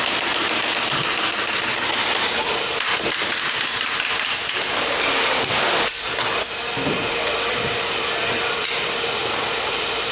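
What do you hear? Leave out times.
Pneumatic staple gun firing staples into wooden stretcher bars in quick runs of sharp shots, over a steady background hiss with a faint hum.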